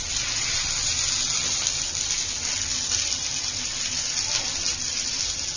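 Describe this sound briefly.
Fresh-corn chilla batter sizzling in oil on a hot tawa: a steady high hiss.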